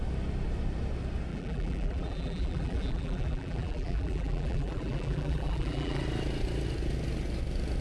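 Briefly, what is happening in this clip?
Motorbike riding along a city street, heard from the bike itself: a steady engine drone with road noise, and other traffic passing.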